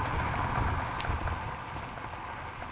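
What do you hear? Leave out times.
Wind buffeting the microphone of a bike-mounted camera on a moving bicycle, over a rumble of tyres on rough, patched asphalt, with a few sharp knocks as the bike rattles over bumps.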